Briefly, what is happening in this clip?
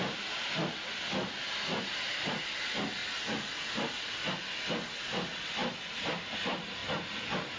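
GWR pannier tank steam locomotive pulling away with a hiss of steam and a steady beat of exhaust chuffs that slowly quickens.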